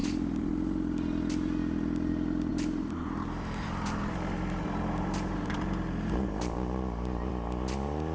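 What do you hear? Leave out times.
Suzuki GSX-R sportbike engine idling.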